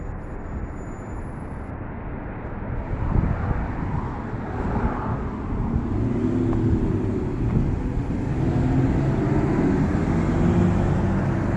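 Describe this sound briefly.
Road traffic noise: cars running along the street, with low rumble over the recorder.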